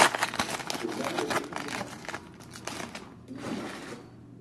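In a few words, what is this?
plastic wrapper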